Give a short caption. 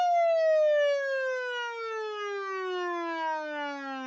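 Police car siren wailing in slow cycles.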